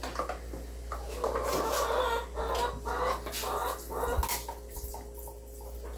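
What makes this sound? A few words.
kitchen utensils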